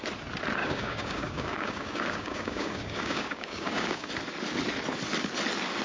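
Canyon Spectral mountain bike riding along a forest trail: a steady rush of tyre and trail noise broken by many small crackles and rattles.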